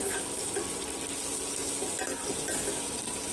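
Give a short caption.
Food frying in hot oil in a pan, sizzling steadily while a spatula stirs and scrapes it with frequent sharp clicks against the pan.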